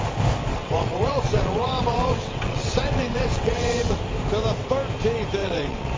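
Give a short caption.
Baseball broadcast sound: a steady ballpark crowd murmur.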